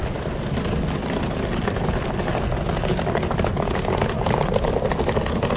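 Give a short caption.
Outdoor railway-station platform ambience dominated by wind buffeting the camera microphone, with a faint steady low hum underneath.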